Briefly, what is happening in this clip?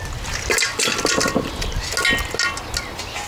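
Metal colander and enamel basin knocking and clinking as raw quail are tipped from one into the other.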